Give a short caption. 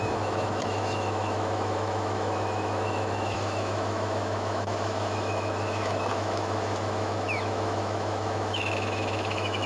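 Bird calls.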